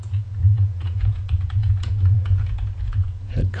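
Typing on a computer keyboard: a quick run of keystrokes lasting about three seconds, over a steady low hum.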